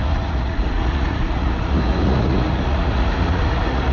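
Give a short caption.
KTM 390 Adventure motorcycle riding slowly along a dirt track: the single-cylinder engine running under a steady, heavy rumble of wind and road noise on the camera mic.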